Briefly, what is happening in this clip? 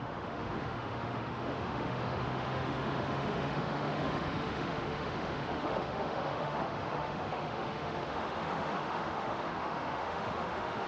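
Wind rushing loudly over the onboard microphone of an open-cockpit Clubman racing car at speed, with its engine running steadily underneath.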